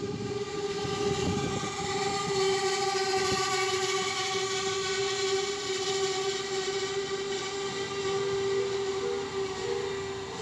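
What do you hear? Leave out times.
SA131 diesel railbus braking into the platform.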